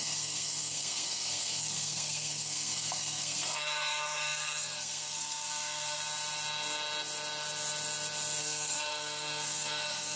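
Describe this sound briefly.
Steady mechanical hum and hiss of shop machinery.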